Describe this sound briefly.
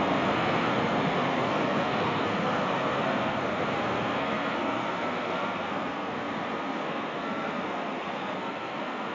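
Heavy sea surf breaking over rocks.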